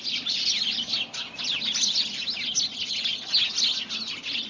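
Dense chorus of many songbirds chirping and singing at once, with short overlapping calls.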